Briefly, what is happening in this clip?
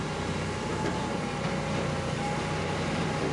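Diesel engine of a tracked hydraulic excavator running steadily as it digs and loads spoil.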